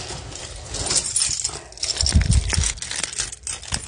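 A bunch of keys jangling and clinking in the hand, with a few low handling bumps near the middle.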